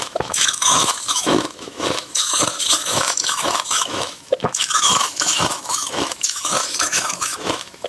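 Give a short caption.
Hard white ice being bitten and chewed, giving rapid, irregular crunches one after another with hardly a pause.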